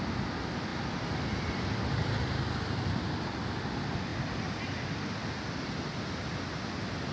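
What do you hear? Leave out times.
Steady rushing roar of the flooded Sapta Koshi river pouring through the Koshi Barrage.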